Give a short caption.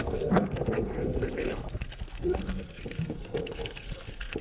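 Water sloshing and splashing over a speargun-mounted camera as it moves through the water and breaks the surface.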